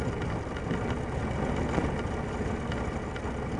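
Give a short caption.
Light aircraft's piston engine running steadily at low power, its propeller turning slowly, as the plane rolls out and taxis after landing.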